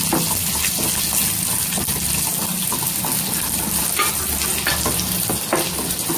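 Shallots, garlic cloves and curry leaves sizzling in hot oil in a nonstick pan, stirred with a wooden spatula. A steady sizzle is broken by a few short knocks and scrapes of the spatula against the pan.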